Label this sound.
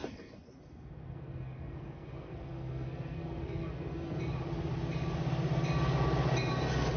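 train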